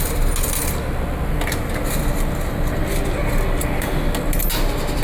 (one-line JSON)
{"title": "Miaoli Station, Taiwan - walk in the Station", "date": "2013-10-08 09:57:00", "description": "in the Station hall, walk into the Platform, Zoom H4n+ Soundman OKM II", "latitude": "24.57", "longitude": "120.82", "altitude": "50", "timezone": "Asia/Taipei"}